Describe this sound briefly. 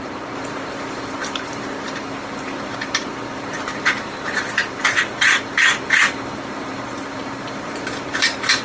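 Fingers peeling the bumpy skin off a ripe avocado half.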